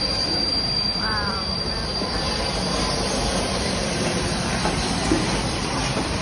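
Southern Railway Merchant Navy class steam locomotive 35028 Clan Line and its train rolling slowly past along the platform as it arrives, a steady rumble of the engine and wheels. A thin high squeal, fitting wheel or brake squeal, fades out about two seconds in.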